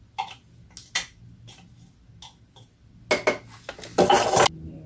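A spoon or spatula tapping and scraping inside a glass measuring cup as its contents are knocked out into a stainless steel mixing bowl: scattered light clicks, then a louder clatter about four seconds in.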